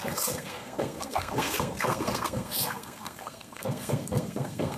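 Irregular splashing and sloshing of water as a dog wades in and swims, with a quieter stretch a little past halfway.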